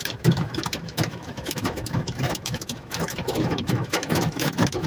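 Hail and rain pelting a car's roof and glass, heard from inside the cabin: a dense, irregular clatter of sharp small impacts.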